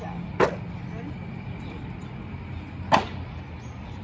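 A tennis ball smacking against a cut-off plastic milk jug scoop twice, about two and a half seconds apart, as it is thrown and caught in a game of catch. A steady low hum runs underneath.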